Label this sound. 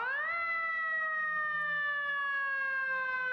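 fire engine siren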